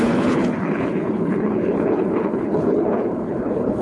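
Jet engine roar of a twin-engine F/A-18 Super Hornet making a low pass through a canyon: a loud, deep, steady rushing rumble, whose high hiss falls away about half a second in.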